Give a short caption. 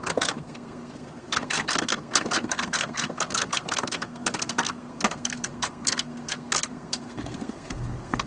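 Hand ratchet clicking in quick runs of many ticks with short pauses, as bolts holding an aluminum cowl to a steel frame are run in and tightened.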